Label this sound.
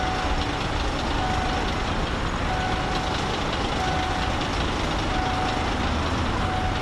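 crossing alarm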